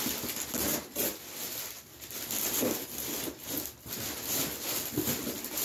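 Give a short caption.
Unpacking a cardboard box of supplies: packing material rustling as items are handled.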